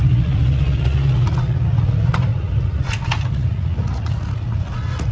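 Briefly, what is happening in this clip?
Scattered clicks and knocks of plastic parts and connectors being handled inside an opened induction cooker, over a steady low rumble.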